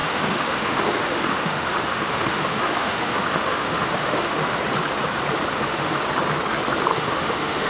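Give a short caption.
Mountain stream rushing and splashing over rocks in a small rapid, a steady full rush of water.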